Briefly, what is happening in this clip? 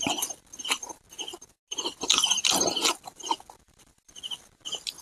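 A person eating close to the microphone, chewing and crunching in irregular bites.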